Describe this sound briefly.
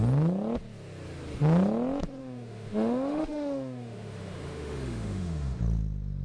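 Audi B5 S4's twin-turbo V6 through a Topspeed exhaust, blipped hard several times, each rev shooting up and falling straight back.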